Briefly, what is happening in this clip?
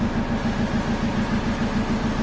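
Citroën Jumper 2.2 HDi four-cylinder diesel engine idling steadily.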